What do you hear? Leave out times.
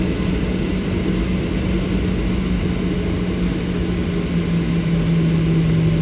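Boeing 737-800's CFM56-7B jet engines at taxi idle, heard inside the cabin as a steady low drone.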